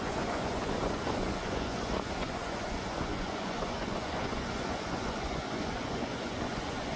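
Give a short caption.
Heavy surf breaking and churning over shoreline rocks, a steady unbroken wash of waves with no lull between them; the rough sea is typhoon swell.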